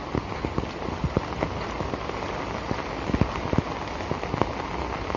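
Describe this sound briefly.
Heavy rain falling steadily, an even hiss with scattered sharper taps.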